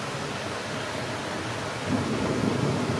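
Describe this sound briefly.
Heavy rain pouring down in a steady hiss, with a few faint ticks of drops.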